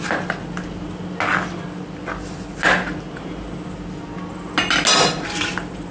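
Kitchen knife chopping peeled cucumber on a plastic cutting board: single sharp knocks about a second apart, the loudest about two and a half seconds in, then a quick cluster of knocks and clatter near six seconds.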